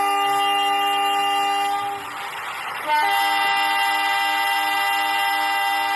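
Train horn sounding a held chord in two long blasts, the second starting about a second after the first ends.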